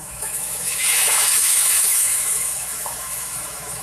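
Shrimp dropped into a frying pan of hot oil: a loud sizzle swells about a second in, then slowly dies down as the pan recovers.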